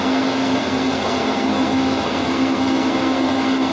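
Steady background hum with a low tone and a faint even hiss, typical of a running fan or similar appliance in a small room.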